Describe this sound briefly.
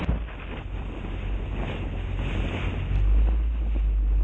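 Personal watercraft (jet ski) running at speed over choppy water.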